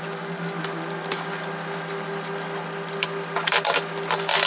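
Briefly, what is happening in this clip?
Irregular taps and clicks of small craft tools and card pieces being handled and set down on a cutting mat, over a steady low hum.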